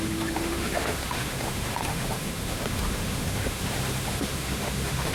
Simpson Lake Shore, Valley Park, Missouri, USA - Simpson Lake Shore
Waves lapping at shore of Simpson Lake. Also sound of wind blowing through dry grass and distant traffic
Missouri, United States, 24 December 2020, ~16:00